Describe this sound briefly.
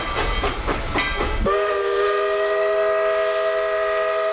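Narrow-gauge steam locomotive working with rapid rhythmic beats.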